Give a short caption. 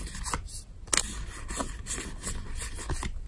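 Trading cards sliding against one another as they are flicked through one by one in the hand: a run of short, irregular papery swishes and flicks.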